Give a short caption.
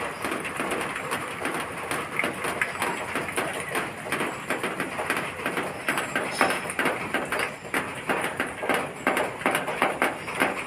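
Outdoor ambience: a steady, dense crackling noise, with a few faint, short, high bird chirps over it.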